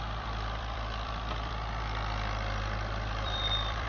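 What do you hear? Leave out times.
Farm tractor engine running steadily under load as it tows a trolley heavily loaded with sugarcane.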